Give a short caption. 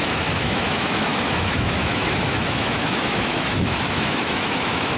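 Heavy tropical rain pouring down in a dense, steady hiss.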